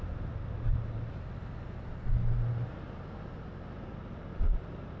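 Hero Splendor motorcycle's single-cylinder four-stroke engine running at cruising speed, with wind rumbling on the microphone. The low engine note swells briefly about half a second in and again about two seconds in, and a short low thump of wind comes near the end.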